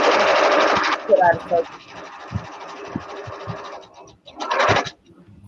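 Sewing machine stitching in a fast, even run, loud for about a second and a half and then fainter for a few seconds more. A short vocal sound comes in the middle.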